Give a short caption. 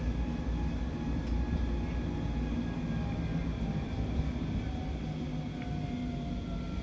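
Stuttgart rack railway car running downhill on its rack track: a steady low rumble.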